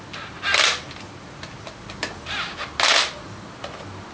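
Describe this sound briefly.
Tools working on a Harley Shovelhead's open belt primary drive.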